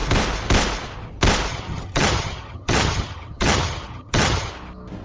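A handgun firing a string of about eight shots: the first three in quick succession, then the rest about three-quarters of a second apart, each bang ringing out briefly before the next.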